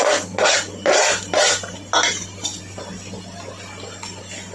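A plastic chopping board scraped and knocked against the rim of a stainless-steel mixing bowl, about five quick strokes in the first two seconds as chopped nuts and raisins are pushed off into the bowl.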